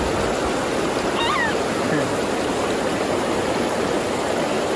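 Shallow creek water running over stones and around a log, a steady rushing hiss.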